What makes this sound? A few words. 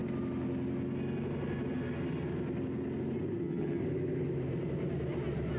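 car engine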